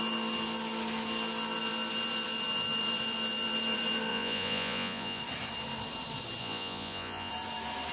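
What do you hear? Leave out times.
Ryobi electric pressure washer running with a steady whine while its spray hisses against a concrete sidewalk.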